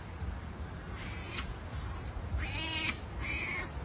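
Baby macaque crying loudly: three high, wavering cries, the first fainter about a second in, then two louder ones close together near the end.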